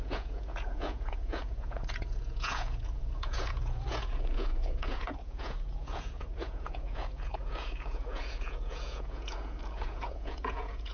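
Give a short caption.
Crisp fried battered tempeh being bitten and chewed, with many sharp irregular crunches throughout.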